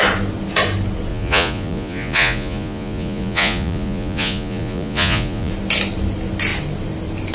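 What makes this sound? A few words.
lettuce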